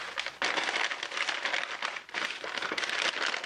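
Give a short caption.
Pink butcher paper crinkling and crumpling with many small crackles as it is rolled and tucked around a rack of baby back ribs.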